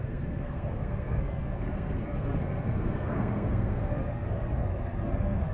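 Steady low rumble of city outdoor ambience, with distant traffic or rail noise and no distinct single event.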